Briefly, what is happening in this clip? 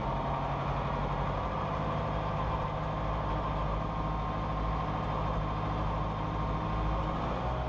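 County tractor's diesel engine running steadily while ploughing, heard from inside the cab.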